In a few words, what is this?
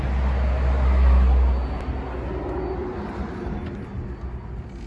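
traffic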